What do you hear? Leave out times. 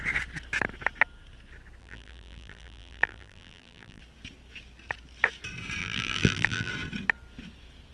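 Handling and movement noise close to the microphone: scattered clicks, knocks and scrapes.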